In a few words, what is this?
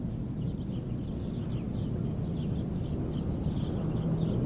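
bird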